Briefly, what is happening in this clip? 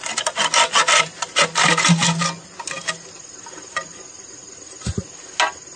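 Hand saw cutting through green bamboo poles in two bouts of rapid back-and-forth strokes, with a few short knocks between the bouts.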